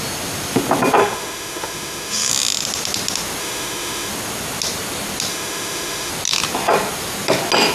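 Handling noise as a foam-decorated pencil is picked up and turned in the hands close to the microphone. Scattered taps and clicks are heard, with a brief rustle and a quick run of clicks about two and a half seconds in and the sharpest taps near the end.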